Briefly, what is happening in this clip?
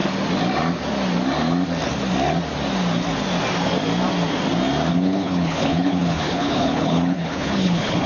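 Off-road 4x4 competition vehicle's engine revving up and down again and again as it crawls through a rocky river, with water churning around the wheels.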